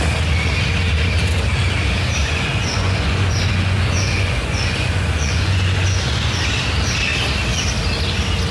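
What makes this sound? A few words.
bird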